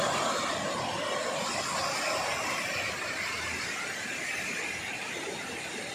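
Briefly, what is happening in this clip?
Sea waves breaking and washing up the shore, a rushing noise that swells and eases several times.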